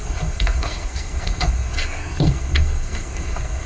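Light, irregular clicks and taps of a thin metal tool and the monitor's sheet-metal chassis being worked to free a stuck clip. One sharper click comes a little past halfway.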